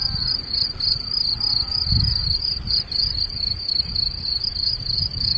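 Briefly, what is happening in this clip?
Crickets chirring steadily in a continuous, high, pulsing trill.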